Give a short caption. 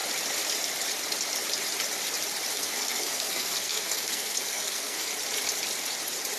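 Heavy rain pouring down steadily, a dense even hiss.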